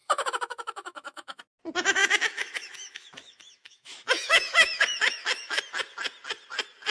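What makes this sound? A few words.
laughter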